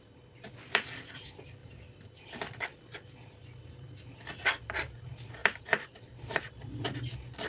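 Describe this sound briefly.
Kitchen knife slicing an onion into long slices on a wooden cutting board.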